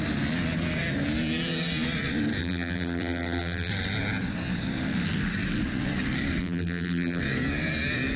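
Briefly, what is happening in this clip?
Single-cylinder four-stroke engine of a 2008 Suzuki RM-Z250 motocross bike, heard up close from the bike itself, launching from the starting gate and pulling hard down the straight. Its revs climb and drop over and over with the gear changes, among the engines of a pack of other dirt bikes.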